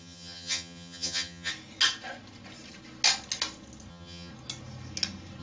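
Clear sellotape being pulled off its roll in short lengths and pressed down, making irregular sharp crackles and ticks.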